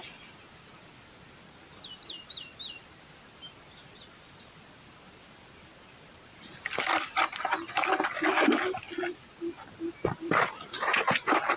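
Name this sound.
cricket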